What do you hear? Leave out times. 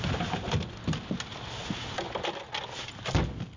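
Keys jangling and clinking over a steady rumbling background.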